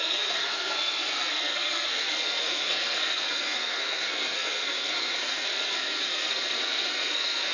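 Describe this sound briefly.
MD central vacuum power unit running at full speed: a steady, loud rush of air with a high whine on top, its motor just spun up from switch-on.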